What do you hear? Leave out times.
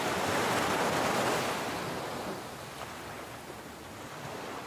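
Sea surf washing up onto a sandy beach.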